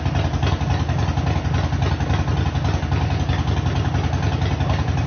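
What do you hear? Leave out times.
Harley-Davidson Sportster Seventy-Two's air-cooled 1200 cc V-twin idling at its stock idle speed, loud and close.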